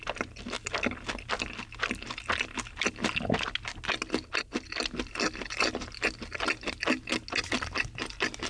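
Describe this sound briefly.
Close-up wet mouth sounds of eating creamy cream-pasta sauce from a spoon: smacking and chewing.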